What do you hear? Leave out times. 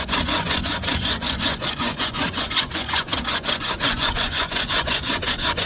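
Wooden-framed bucksaw with a 21-inch Bahco dry-wood blade cutting through a thick branch of a fallen tree in fast, steady back-and-forth strokes.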